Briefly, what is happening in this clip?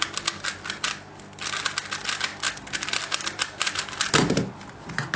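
Plastic 3x3 Rubik's cube being turned quickly.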